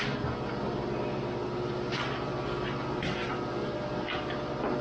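Brief knocks and scrapes of a split PVC pipe half being handled against a snowmobile ski's carbide runner while it is test-fitted as a runner cover. There are about five of them, the first the loudest, over a steady low hum.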